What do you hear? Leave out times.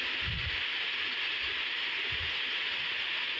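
Steady background hiss.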